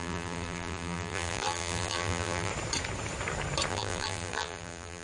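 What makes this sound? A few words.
ladle and wok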